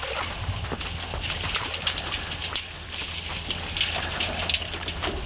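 Wild Bactrian camels drinking from a shallow stream: irregular slurping and splashing of water at their mouths, many short wet sounds in quick succession.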